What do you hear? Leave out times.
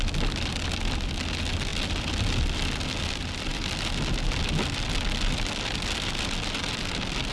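Rain pattering densely on a car's windshield and roof, heard from inside the moving car, over a low rumble of engine and tyres on the wet road.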